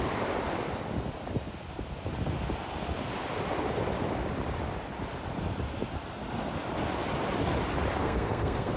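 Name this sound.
ocean waves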